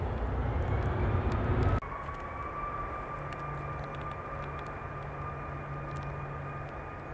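Jet engines of an Airbus A340-500, its four Rolls-Royce Trent 500s, spooling up for takeoff: a low rumble under a rising whine. About two seconds in, the sound breaks off abruptly and carries on as a steadier high whine as the jet rolls along the runway.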